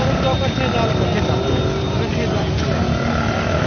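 Busy roadside ambience: indistinct voices of people nearby over a steady hum of traffic and idling vehicles.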